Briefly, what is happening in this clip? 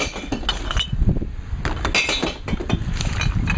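Glass bottles dropped one after another into a glass-recycling bank, clinking and clanking against each other and the container inside, many times over.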